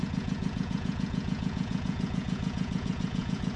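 Fishing boat's engine running steadily, with an even, fast chugging beat.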